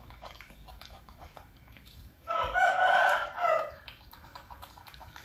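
A rooster crowing once, about two and a half seconds in, over faint clicks and crunches of a baby monkey nibbling cauliflower.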